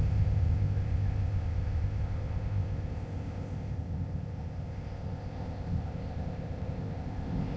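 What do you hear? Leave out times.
Scania OmniLink I CL94UA city bus heard from inside the cabin.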